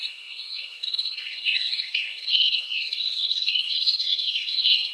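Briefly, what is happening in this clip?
Dusk ambience: an insect, likely a cricket, chirping in a steady, evenly spaced rhythm, with several songbirds singing short chirps and trills over it.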